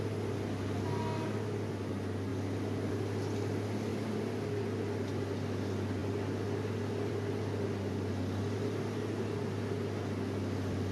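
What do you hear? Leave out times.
The diesel engine of a UNIMAT track tamping machine running steadily, a deep even hum with no change in pitch.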